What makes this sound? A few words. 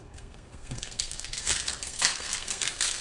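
card pack wrapper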